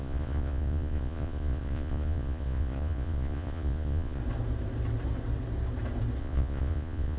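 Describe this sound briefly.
Steady low drone and rumble of a moving train heard from inside the locomotive cab.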